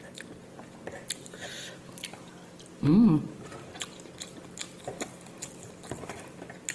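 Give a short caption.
Close-miked chewing and mouth noises of a person eating rice and fried tempe by hand, with small clicks and smacks throughout.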